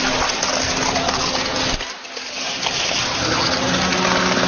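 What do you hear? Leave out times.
Concrete pump running as wet concrete pours from the boom's end hose into a wooden form.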